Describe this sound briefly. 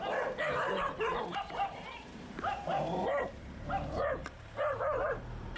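Dogs barking and yipping in quick, repeated short barks.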